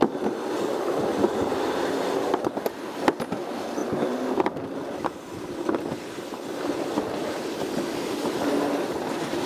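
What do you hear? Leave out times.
Alpine slide sled running fast down a concrete track: a steady rattling rumble with a hum that drifts slowly in pitch, and frequent sharp clicks.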